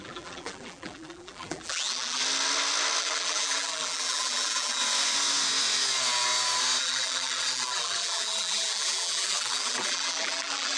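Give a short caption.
A few knocks as a steel rod is set in a bench vise.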